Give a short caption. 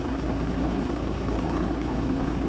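Woodland Mills HM126 bandsaw mill's 14 hp gasoline engine running steadily under load as the band blade is pushed through a Douglas fir log.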